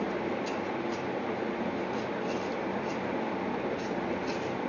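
Steady background whooshing noise with light, irregular scratchy ticks from a knife scraping the skin off a frozen tomato.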